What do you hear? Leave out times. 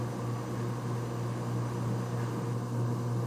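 Steady low machine hum.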